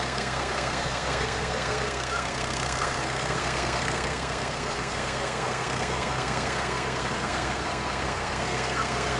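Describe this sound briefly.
A vehicle engine idling with a steady low hum.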